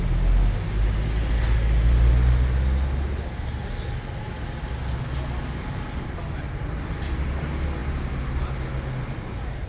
Xīndiàn Rd, Xindian District, New Taipei City - Traditional markets
7 November 2012, 08:12